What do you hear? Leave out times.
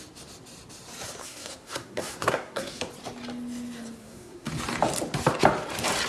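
Paper, card and fabric packaging being handled: rustling and rubbing in a few longer bursts, with scattered sharp taps of card boxes and pages between them.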